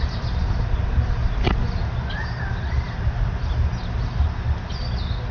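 Outdoor ambience with a steady low rumble and faint bird calls, short rising-and-falling chirps heard several times. One sharp click about one and a half seconds in.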